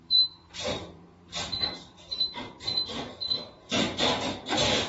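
Induction hob touch controls beeping as the keys are pressed: a short, high beep near the start, then about five more at intervals of roughly half a second, each confirming a key press. Soft rustling noises come between the beeps.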